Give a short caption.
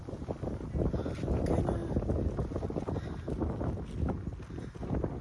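Wind buffeting the phone's microphone.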